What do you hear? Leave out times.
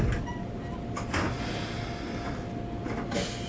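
Keikyu 2000 series train standing at the platform, heard from inside the car: a steady hum under several sharp clunks and a short hiss of air as the passenger sliding doors work.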